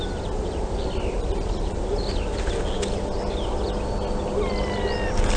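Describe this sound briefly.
Wild birds calling: many short, high chirps and whistles over a steady low hum, with one louder, harsh burst late on.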